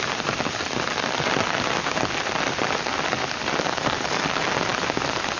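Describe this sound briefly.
Heavy downpour beating on a gravel path and the surrounding foliage: a steady dense hiss of rain with scattered sharper drop ticks.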